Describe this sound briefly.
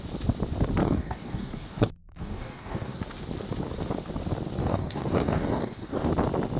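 Wind buffeting the microphone of a handheld gimbal camera on a car moving along a bumpy dirt road, mixed with the car's rumble and many knocks and clicks from the rough ride.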